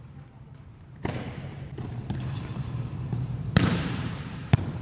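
Volleyball smacking off players' forearms in bump passes, four sharp hits with the loudest about three-quarters of the way through, each ringing out in a reverberant gym, over a steady low hum.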